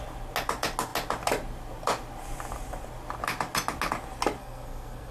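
Plastic push-buttons on a cheap LED alarm clock clicking as the alarm time is set: two quick runs of clicks, about half a second in and about three and a half seconds in, with single clicks between.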